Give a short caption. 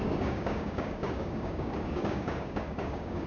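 New York City subway trains of R142/R142A cars running on elevated track.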